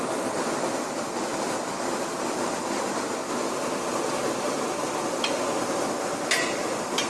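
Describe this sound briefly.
Steady roar of gas stove burners under large metal cooking pots.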